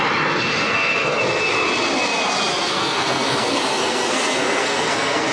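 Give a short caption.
Embraer 195 regional jet's twin GE CF34-10E turbofans at takeoff climb power as the jet passes directly overhead and away: a loud, steady roar with a high fan whine that slowly drops in pitch, and a sweeping, phasing quality as it goes over.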